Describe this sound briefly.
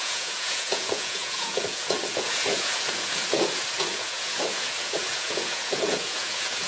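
Green-chilli sambal paste frying in hot oil in a metal wok, sizzling steadily.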